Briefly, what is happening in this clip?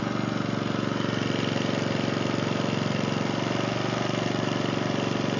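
A small engine running steadily at an even speed, with no change in pitch.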